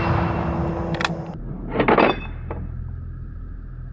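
Bolt of a Mosin Nagant M44 rifle being worked by hand: a single click, then a quick cluster of sharp metallic clacks about two seconds in and one last click.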